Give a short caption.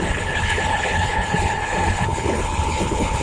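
Steady machine hum with a low rumble and a thin, steady whine.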